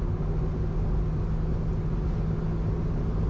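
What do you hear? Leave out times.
The 1977 Chevrolet Camaro's 305 V8 pulls steadily under way, a continuous engine drone over road noise.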